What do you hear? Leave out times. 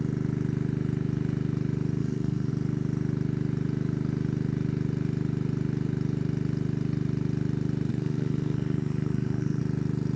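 An engine idling steadily: a constant low hum that does not change.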